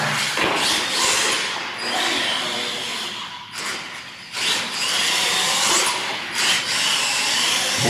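Motor and drivetrain whine of a radio-controlled monster truck, rising and falling in pitch as the throttle is worked, with a few sharp knocks.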